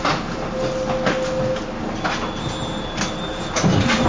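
Tram running along the track: a steady hum under a faint steady tone, with sharp knocks and rattles at irregular spacing, about one a second, from the wheels and car body.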